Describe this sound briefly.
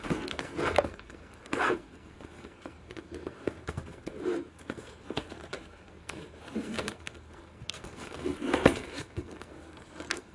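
Cardboard potato-chip box being handled and turned in the hands: fingers scraping, rubbing and tapping on the card, with a few louder knocks.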